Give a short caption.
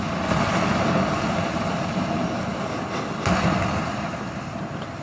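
Burning matches crackling under foil-wrapped chicken.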